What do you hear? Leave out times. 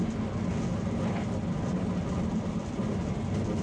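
Ganz-Mavag electric multiple unit running at steady speed, heard from inside the train: a constant low rumble of wheels on track.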